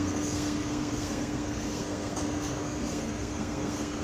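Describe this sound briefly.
Steady drone of a small tanker's engine under way, a low hum holding one pitch, mixed with the hiss of wind and sea.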